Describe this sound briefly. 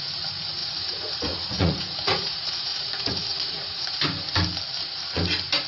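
Sliced onion and green chilli sizzling gently in a little oil in a frying pan, a steady hiss, with scattered soft knocks.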